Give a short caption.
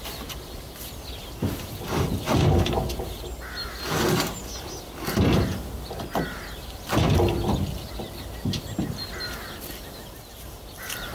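Heavy knocks and thuds of OSB floor panels being pushed and pressed into place on a trailer chassis.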